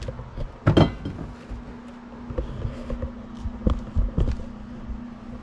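Handling sounds as an RC kit is unpacked: a cardboard kit box set down with a knock about a second in, then scattered light clicks and rustles from the bagged plastic parts, over a steady low hum.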